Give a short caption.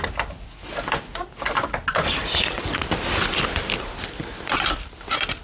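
Close handling noise: rustling and scraping with many small knocks and clicks as things are pushed and gripped in a cramped space, busiest in the first two thirds.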